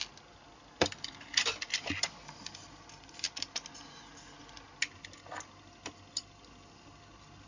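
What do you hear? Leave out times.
Irregular small clicks, taps and scrapes of metal and plastic as a diecast toy car is worked apart by hand with a small screwdriver.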